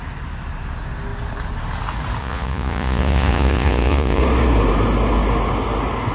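A passing vehicle: a low rumble and a broad noise that swell to a peak about three and a half seconds in and then fade.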